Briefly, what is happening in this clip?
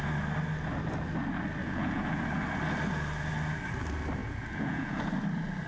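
Motorbike engine running steadily at low speed, heard close up, its pitch shifting a little as the throttle changes.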